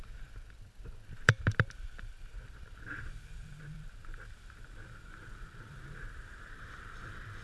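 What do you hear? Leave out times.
Snowboard sliding and turning through powder snow, a continuous swishing hiss over a heavy rumble of wind on the microphone.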